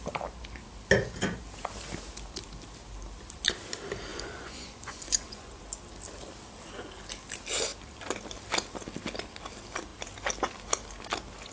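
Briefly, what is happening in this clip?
Close-miked eating.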